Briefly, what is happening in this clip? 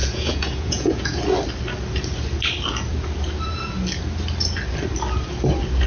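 A person chewing and eating a meal of rice, with scattered clicks and scrapes of a metal spoon and fork working the rice on its paper wrapping. A low rumble comes and goes under it.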